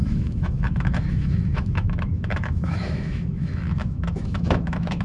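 A spin-on oil filter being hand-tightened through a microfiber rag: the cloth rubs and rustles on the canister, with scattered short clicks and scrapes. A steady low rumble sits underneath.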